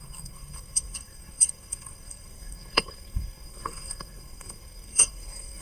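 Ceramic spoon clinking against a ceramic cup and saucer: a few separate sharp clicks, the loudest about five seconds in.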